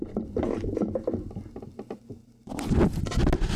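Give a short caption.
Close handling noise.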